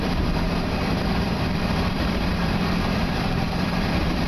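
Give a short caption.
Diesel railcar running along the line, heard from inside the passenger cabin: a steady, loud engine drone with a strong low hum and rolling noise under it.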